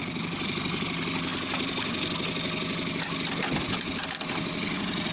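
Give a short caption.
Outboard motor idling steadily with an even, rapid putter.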